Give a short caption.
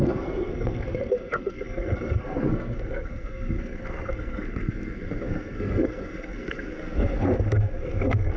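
Muffled underwater sound from a submerged camera: a steady low rumble of moving water with scattered small clicks and knocks.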